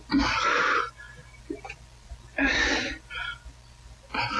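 A woman's heavy breathing under exertion mid-set: three forceful exhalations, about two seconds apart.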